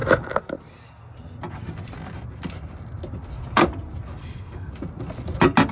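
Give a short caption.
Scattered sharp clicks and knocks of car parts being handled and fitted by hand as a fuel filler neck and its cover plate go back in.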